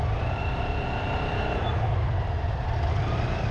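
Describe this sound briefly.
Dense motorcycle and scooter traffic: many small engines running together in a steady low rumble.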